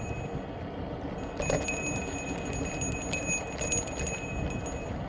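Road bike's rear freewheel ticking rapidly in spells while coasting, longest from about one and a half seconds in for a couple of seconds, over a steady low rumble of tyres rolling on asphalt.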